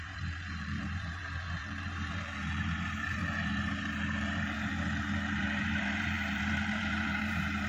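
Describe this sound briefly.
Sonalika DI-50 RX tractor's diesel engine running steadily under load as it tills a stubble field.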